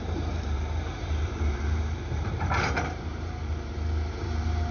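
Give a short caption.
Caterpillar 320 hydraulic excavator digging and loading, its diesel engine running steadily under load.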